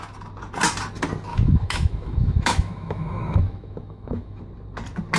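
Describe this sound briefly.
Sheet-metal RF shield of an Amiga 500 being worked loose and lifted off the system board.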